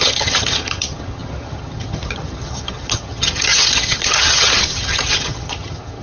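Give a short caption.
Sports card pack wrappers being torn open and crinkled: a few bursts of crackling rustle.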